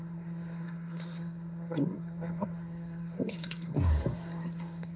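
Mouth noises of a man eating and drinking: small clicks and swallowing sounds as he drinks from a bottle and chews, then about four seconds in a short, loud grunt that falls in pitch. A steady low hum runs underneath.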